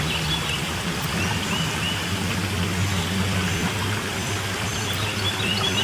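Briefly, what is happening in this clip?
Steady outdoor background hiss with a low hum underneath, and small birds chirping briefly a few times.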